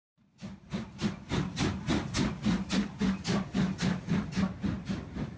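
Steam locomotive exhaust chuffing in a steady rhythm of about four beats a second. It grows louder to a peak about two and a half seconds in, then fades.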